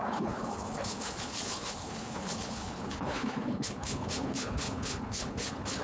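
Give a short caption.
A condiment shaker being shaken over a box of fish and chips.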